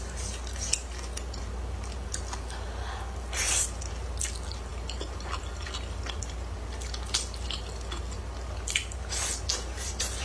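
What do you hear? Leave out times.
Close-miked eating of thick noodles in chili sauce: slurping and wet chewing, with many short sharp mouth clicks and smacks throughout and a few longer slurps.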